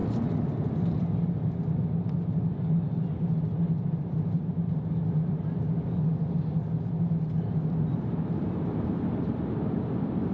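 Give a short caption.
Steady, loud cabin noise of an Airbus A350-900ULR in cruise: the constant rush of airflow and engines.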